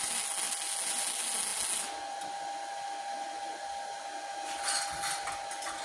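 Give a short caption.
Arc welding rebar to a steel stand.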